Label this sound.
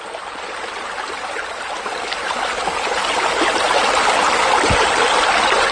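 running water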